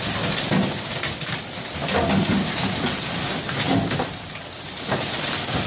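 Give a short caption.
Rushing creek water pouring over rocks.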